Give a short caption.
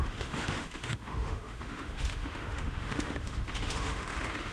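Mountain bike ridden fast down a rocky trail, heard from a rider-mounted action camera: tyres rumbling and rattling over rocks, with frequent clattering knocks from the bike and a steady low rumble on the microphone.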